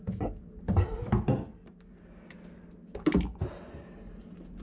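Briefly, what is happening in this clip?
Scattered knocks, clicks and clatters of hands handling drain fittings and tools in a sink cabinet, over a steady low hum.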